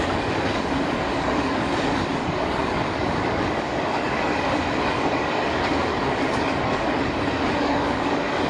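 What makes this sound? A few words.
train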